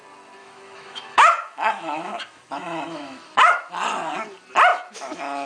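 A Keeshond in a fit, barking and growling: sharp barks about one and a half seconds in and twice more later on, with growls running between them.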